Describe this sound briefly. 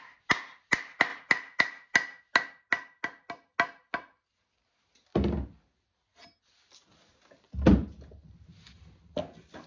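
Wooden mallet tapping on a steel axe head fitted on a wooden handle.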